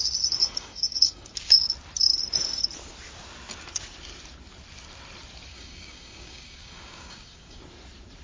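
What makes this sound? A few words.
cricket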